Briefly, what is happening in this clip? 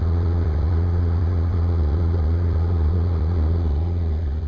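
Steady drone of a light aircraft's engine and propeller heard inside the cabin in cruise, strongest in its low tones.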